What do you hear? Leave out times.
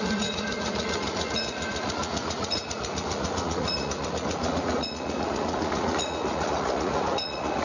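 Miniature railroad train running on its track with rhythmic clicking from the wheels.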